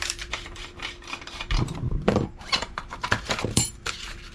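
Irregular rubbing, scraping and clicking of packaging being handled as a new road bike frame is taken out of its box.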